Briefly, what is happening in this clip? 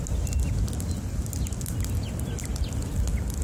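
Bonfire of wooden pallets and logs burning.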